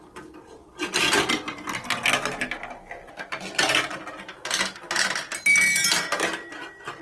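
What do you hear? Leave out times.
A plastic ball rolling and rattling through the plastic tubes and chutes of a block marble run, with dense quick clicking.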